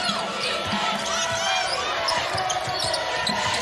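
A basketball being dribbled on a hardwood court: repeated bounces at an uneven pace, with voices in the background.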